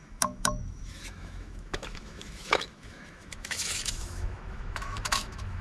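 Metal tape measure being hooked on a nail and pulled out: scattered sharp clicks and scrapes, with a brief rustle about three and a half seconds in. A low hum comes up near the end.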